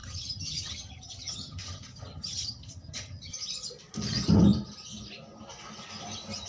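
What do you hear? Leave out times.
Small birds chirping and twittering in short high calls.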